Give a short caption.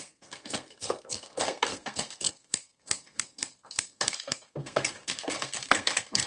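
A root rake scratching and picking through a European hornbeam bonsai's compacted root ball, loosening the old soil.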